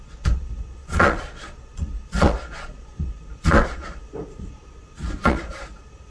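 Slow chopping: five sharp knocks at uneven intervals of about a second, the second and fourth the loudest.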